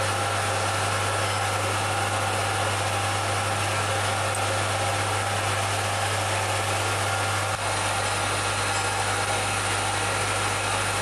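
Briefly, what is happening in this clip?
Belt-driven cutter spindle and its electric motor on a Schaublin 102 lathe, running steadily to cut clock wheel teeth. A constant hum with several steady whining tones, its character changing slightly a few times.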